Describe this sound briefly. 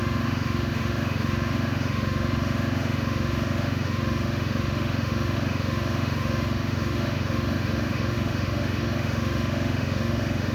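A boat engine running steadily at an even, unchanging pitch.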